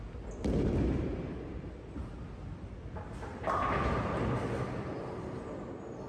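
Bowling alley: a heavy thud about a second in, then a louder crash of bowling pins a few seconds later, ringing and fading slowly.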